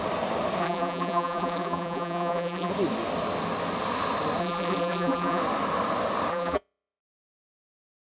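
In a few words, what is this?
jet engine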